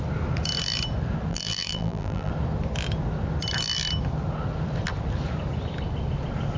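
Fishing reel being cranked in four short bursts of whirring, with pauses between, as a soft plastic worm is retrieved; a single sharp click comes near five seconds in.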